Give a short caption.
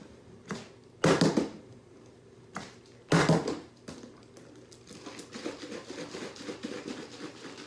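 A partly filled plastic drink bottle tossed and hitting a wooden floor.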